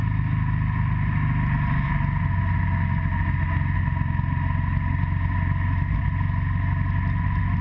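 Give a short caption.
Engine and road noise of a moving vehicle, heard from the vehicle itself.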